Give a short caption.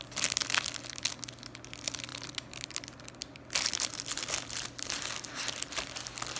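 Clear plastic bread wrapper crinkling and rustling in irregular bursts as it is handled and turned over in the hands.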